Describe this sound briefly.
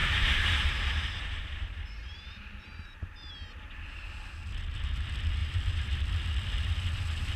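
Wind rushing and buffeting over an action camera's microphone on a paraglider flying wingovers, swelling and fading several times as the glider swings through the turns.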